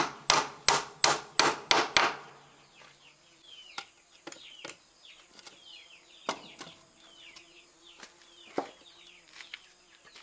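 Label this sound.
hammer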